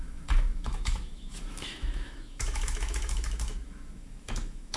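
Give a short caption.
Typing on a computer keyboard: a run of irregular key clicks with short pauses.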